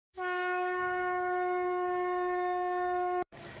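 A single horn-like tone with many overtones, held at one steady pitch for about three seconds and cut off abruptly.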